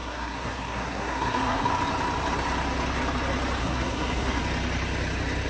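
Volvo 440 hp truck's diesel engine running steadily at low revs, a constant low drone.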